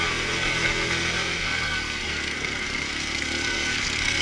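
ATV engine running steadily as the quad climbs a loose rocky trail, with the rumble of tyres on gravel.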